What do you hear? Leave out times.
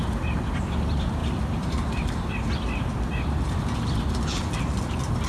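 Birds' wings flapping as a blue jay and a crow come and go at a ledge of peanuts, with a few short sharp taps. Under it runs a steady low rumble, with scattered short bird chirps.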